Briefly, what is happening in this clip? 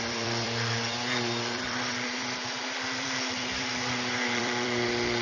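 Makita angle grinder carving dead Chinese elm wood, the disc grinding continuously; its motor whine sags and recovers several times as the disc bites into the wood.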